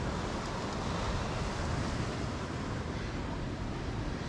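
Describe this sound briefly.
Ocean surf washing and breaking against a granite rock ledge, heard as a steady rushing noise, with wind buffeting the microphone.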